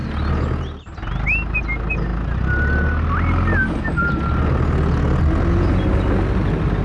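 Steady low tractor-engine rumble, dropping out briefly just under a second in. A few short whistle-like chirps and glides sound over it.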